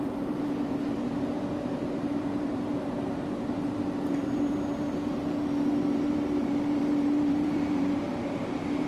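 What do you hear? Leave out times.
Steady machinery hum in a factory hall: a constant mid-pitched drone over a bed of mechanical noise, swelling and easing a little in level without a break.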